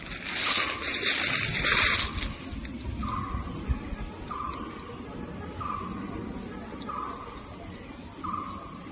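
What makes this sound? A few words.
footsteps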